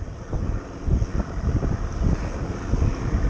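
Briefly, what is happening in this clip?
Wind buffeting the microphone in uneven gusts, a heavy low rumble that surges and falls.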